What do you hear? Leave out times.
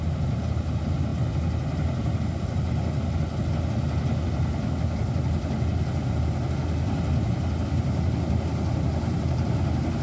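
A John Deere tractor-powered Standard TSC-513 combine harvester runs steadily while cutting and threshing ripe paddy: a continuous, loud engine and machinery drone.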